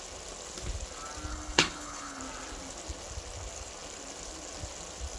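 Pot of potato curry simmering on the stove, a steady bubbling hiss, with one sharp click about one and a half seconds in and a brief wavering call in the background around it. The sound cuts off abruptly near the end.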